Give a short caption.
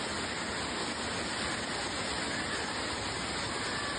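Floodwater torrent rushing through a street: a loud, steady rush of water with no break.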